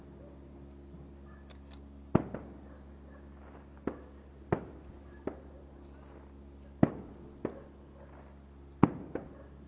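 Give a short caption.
Aerial fireworks bursting.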